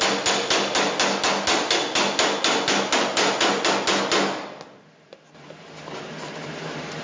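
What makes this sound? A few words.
hammer and dolly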